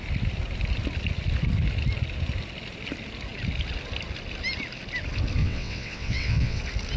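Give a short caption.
Wind buffeting the phone's microphone in uneven low gusts.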